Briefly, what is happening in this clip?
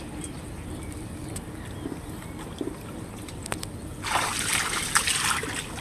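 Water trickling and sloshing with scattered splashes as a hand fishing net is worked in the water.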